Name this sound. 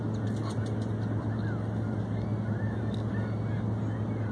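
birds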